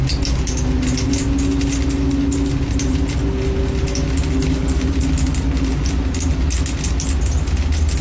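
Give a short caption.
Rain cloud humidifier dripping water from its cloud into the water basin below: a quick, irregular patter of small drips.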